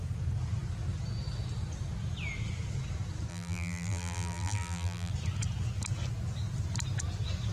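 Outdoor ambience: a steady low rumble, with two short chirps falling in pitch about two and three seconds in, and a handful of sharp clicks in the middle.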